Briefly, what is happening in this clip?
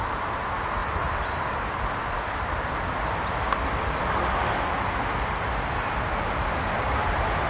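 Steady outdoor rushing noise.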